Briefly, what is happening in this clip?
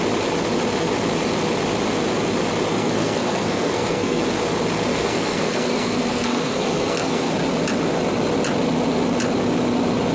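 A fire engine's pump engine runs steadily at pumping speed, supplying the hose line: a loud, even roar with a steady hum.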